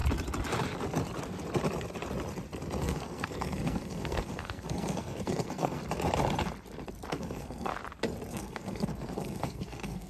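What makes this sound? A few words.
rolling suitcase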